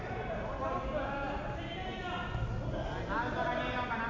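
Indistinct talking by several people at once, with no clear words, and one voice rising in pitch a little after three seconds in.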